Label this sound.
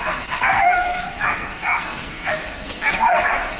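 dog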